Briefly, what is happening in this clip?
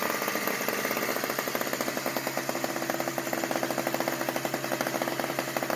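Craftsman 5 hp two-stroke snow blower engine running after a cold start, its pitch shifting slightly a few times.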